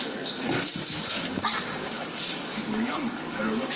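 Soft, wavering whimpering sounds, with a few sharp knocks and rubs from the phone being handled in the first two seconds.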